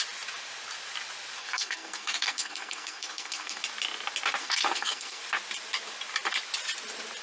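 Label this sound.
screwdriver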